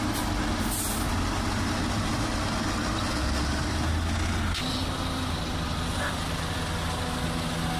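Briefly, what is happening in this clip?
Doosan DX225LC crawler excavator's diesel engine running under load, its note swelling as the hydraulics work to dig and swing loads of soil into a dump truck.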